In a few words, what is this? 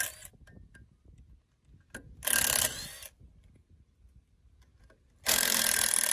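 impact wrench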